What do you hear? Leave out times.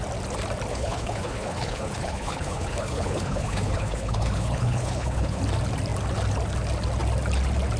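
Light clicks and rattles from a small metal model water turbine being turned by hand, over a low rumble.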